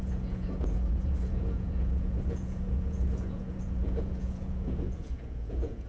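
Diesel railcar running along the track: a heavy low engine and wheel rumble, with a steady hum that drops away about two-thirds through, and occasional clicks of the wheels over rail joints.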